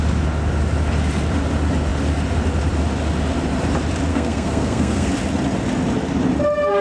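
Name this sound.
diesel train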